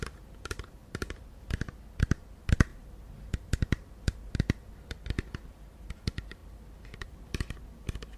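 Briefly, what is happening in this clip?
Fingers and nails tapping and clicking on a frosted plastic Etude House toner bottle and its plastic cap, close to the microphone.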